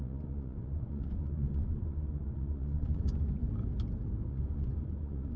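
Steady low road rumble of an Alfa Romeo on the move, heard inside the cabin: tyre and engine noise, with a couple of faint ticks about halfway through.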